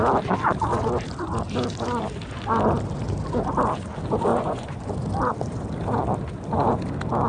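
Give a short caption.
Domestic ducks, Silver Appleyards among them, giving short, low quacks one after another.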